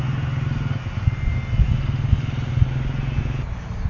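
Steady low drone of a distant engine, which stops near the end, over a thin, steady, high insect buzz. A few soft low knocks come in the middle.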